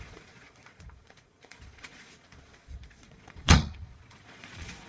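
A travel trailer's interior door shutting with one sharp, loud knock about three and a half seconds in, amid softer low thumps of handling and steps.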